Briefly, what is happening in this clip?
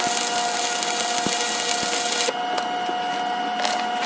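Stick welding with 6013 rod: the arc gives a steady crackling hiss with scattered sharp pops.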